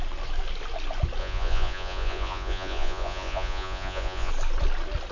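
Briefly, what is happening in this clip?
Stream water running and trickling over rocks, a steady rushing, with occasional soft low thumps.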